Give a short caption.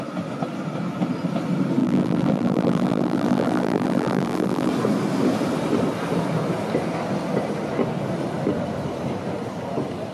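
Tram approaching and rolling past at close range, its wheels clicking on the rails over a steady rumble.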